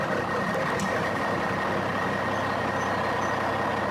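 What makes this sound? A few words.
electric motor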